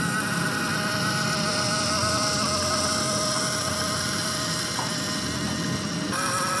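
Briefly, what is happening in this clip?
Small electric motor of a toy truck whining steadily as the truck drives.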